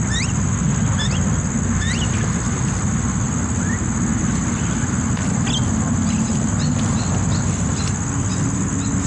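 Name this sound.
insects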